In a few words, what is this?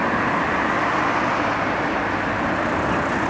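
tram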